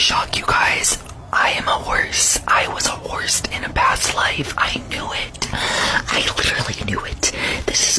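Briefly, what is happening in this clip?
Whispering close to a fluffy-covered microphone, in the manner of an ASMR clip, broken up by frequent short clicks.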